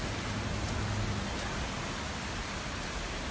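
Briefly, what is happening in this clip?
Brown floodwater rushing and churning past a riverbank: a steady, even rush of water.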